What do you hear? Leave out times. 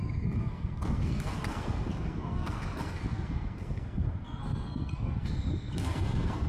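Badminton rally on an indoor court.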